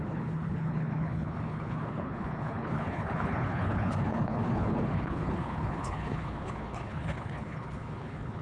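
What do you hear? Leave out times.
Motor vehicle engine running with a steady low hum, along with the wider rush of traffic.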